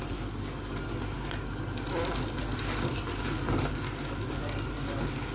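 A frozen paratha sizzling steadily as it fries in a frying pan.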